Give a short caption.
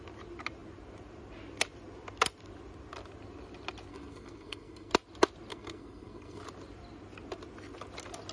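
Hard plastic clicks and taps at irregular intervals as a toy school bus is handled and its body parts are turned and pressed, with a few sharper clicks standing out. A steady low background noise runs underneath.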